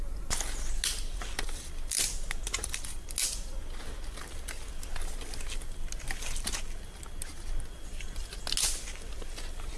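Dry sticks clicking and snapping as they are laid onto a small wood fire, with four sharp, louder snaps spread through and lighter clicks between.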